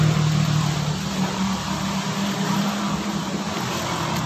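A motor engine running steadily, a low hum that fades for a while in the middle and comes back near the end, over a faint outdoor hiss.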